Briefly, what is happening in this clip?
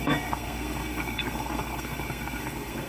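Pork ribs in green salsa bubbling at a simmer in a frying pan, with several sharp knocks and clinks as metal tongs stir the pan.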